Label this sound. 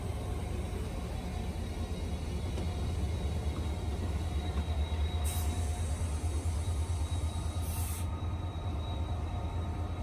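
diesel locomotive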